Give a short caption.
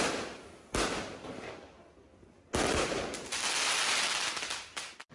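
Fireworks going off.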